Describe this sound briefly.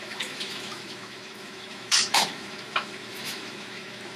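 Dishes being washed by hand in a kitchen sink: water dripping and splashing, with scattered sharp clinks of dishware.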